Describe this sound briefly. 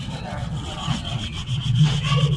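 Brown wax crayon rubbing back and forth on paper, shading lightly over a layer of yellow crayon.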